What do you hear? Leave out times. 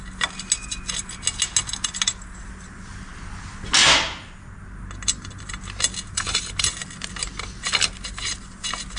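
Screws being driven into a Harley-Davidson Sportster's clutch inspection cover with a socket on an extension: scattered small metal clicks and clinks.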